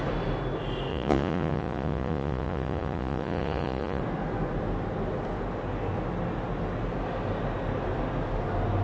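Steady background rumble and hiss with a low hum, and a single sharp click about a second in.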